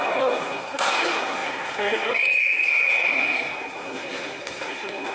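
Referee's whistle: one long, steady, high blast of about a second and a half, near the middle, signalling the wrestlers to resume. A single sharp knock comes a little earlier.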